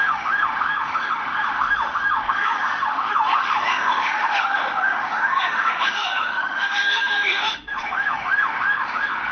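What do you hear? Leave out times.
Emergency vehicle siren sounding loudly, a fast warble mixed with slower rising and falling sweeps.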